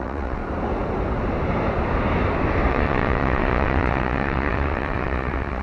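A passing vehicle's rumble, swelling over a few seconds and fading again.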